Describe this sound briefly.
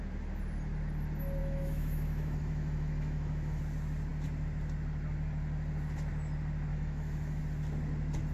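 Gillig Low Floor 40-foot transit bus pulling in to a stop.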